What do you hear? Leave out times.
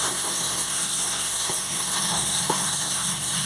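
Sliced shallots frying in oil in an aluminium wok with a steady high sizzle, stirred and scraped with a metal spatula.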